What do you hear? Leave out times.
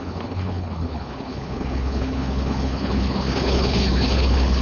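Two box trucks driving past close by, one after the other.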